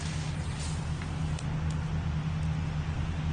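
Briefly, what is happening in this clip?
A motor vehicle engine idling close by, a steady low drone that slowly grows louder.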